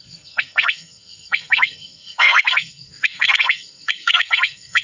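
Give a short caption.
Common quail (batair) calling: short, sharp, falling calls in quick clusters, repeated over and over.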